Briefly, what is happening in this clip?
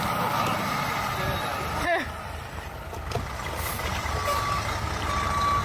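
Heavy side-loader truck reversing on a steep dirt slope. Its diesel engine runs low and steady throughout.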